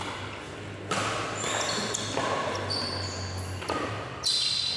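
Badminton rally: rackets strike the shuttlecock about five times, roughly a second apart, each hit sharp and echoing in the hall. Between the hits come high squeaks from players' shoes on the court.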